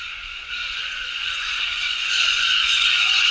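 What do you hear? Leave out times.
Car tyres squealing continuously as a car spins donuts on asphalt.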